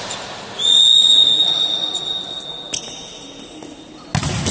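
Referee's whistle blown in one long steady blast about half a second in, fading away over a few seconds: the signal allowing the serve. Near the end comes a sharp smack, the volleyball being struck.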